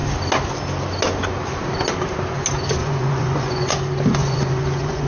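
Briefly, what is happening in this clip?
Sharp plastic clicks and knocks, about seven at irregular intervals, as a Volvo 850-series airbox is unclipped and worked loose by hand, over a faint steady low hum.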